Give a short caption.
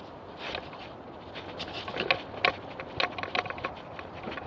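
Mountain bike rattling and clicking as it rolls slowly over a bumpy dirt singletrack.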